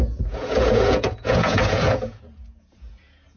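Power drill running a 38 mm carbide hole saw into the car's boot floor in two short bursts of under a second each, after a few sharp clicks.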